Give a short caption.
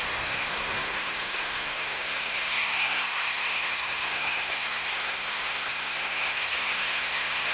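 Homemade sawmill machinery running: a loud, steady, hissing mechanical drone from its motor and saw, with no pauses.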